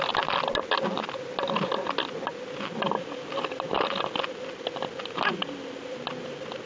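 Rapid sharp clicks and crackles picked up through an underwater camera housing as a fish attacks the bait on the line. They are dense at first and thin to scattered ticks, over a faint steady hum.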